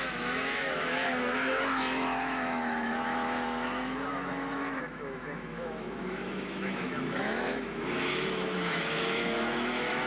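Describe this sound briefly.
Saloon race car engines running hard on a dirt oval, their pitch rising and falling as the cars accelerate out of the turns and lift into them.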